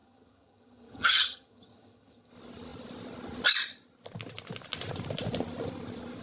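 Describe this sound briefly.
A dog barking.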